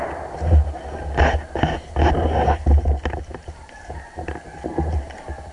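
Handling noise on the microphone: an uneven low rumble with scattered clicks and rustles as the camera is shifted, fading out near the end.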